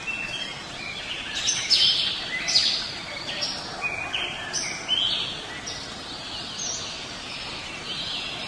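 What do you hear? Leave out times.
Birdsong.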